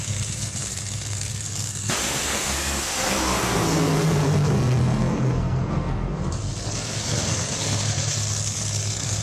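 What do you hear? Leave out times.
Top Fuel dragsters' supercharged nitromethane-burning V8 engines running loud at the drag strip.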